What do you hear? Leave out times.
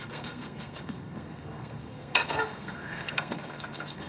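Hand-cranked rotary potato chips slicer.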